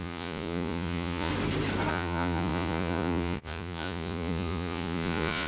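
Tractor-driven wood crusher (sawdust making machine) running steadily, with the tractor engine's low hum under the machine's noise. The sound cuts out for an instant about two-thirds through.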